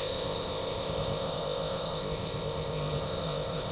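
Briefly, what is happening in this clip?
Brushless 2207 motors and propellers of an FPV quadcopter whining, heard from the camera on board. The pitch rises and falls with the throttle, holding steady through longer stretches.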